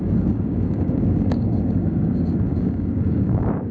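Cabin noise inside a Boeing 737-800 rolling along the runway after touchdown: a loud, steady, low rumble of the engines and the wheels on the runway.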